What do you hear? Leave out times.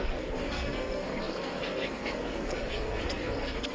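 A huge flock of lesser flamingos calling all at once, a dense, unbroken din of overlapping honks and chatter, with a low rumble underneath.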